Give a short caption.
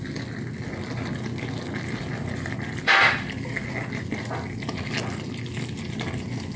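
Thick caldereta sauce simmering in a cast iron skillet, a steady low bubbling with small pops.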